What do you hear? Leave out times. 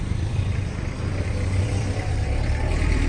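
Street traffic.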